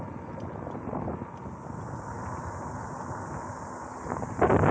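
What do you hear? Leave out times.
Wind over the camera microphone and fat tyres rolling on asphalt as an electric fat-tyre bike rides along a road.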